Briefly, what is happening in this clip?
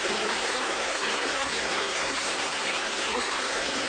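Water running and splashing steadily, an even unbroken rush, such as an inflow pouring into a fish tank.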